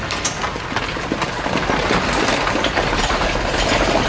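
Horse-drawn carriage setting off: horses' hooves clip-clopping in an irregular stream of sharp knocks.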